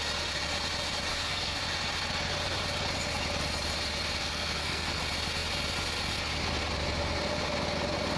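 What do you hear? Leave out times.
Sawmill band saw and its drive running steadily, a constant hum with a steady whine.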